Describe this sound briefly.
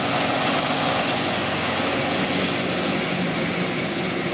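Renault farm tractor's engine running steadily under load while it pulls a mower cutting grass for silage.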